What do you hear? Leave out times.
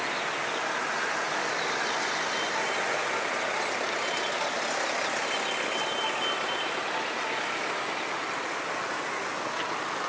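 Steady city street traffic noise: motorbikes and cars running along the road, with a few faint brief high tones.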